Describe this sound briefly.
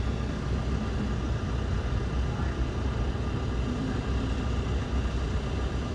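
Steady outdoor city ambience: a continuous low hum of distant road traffic.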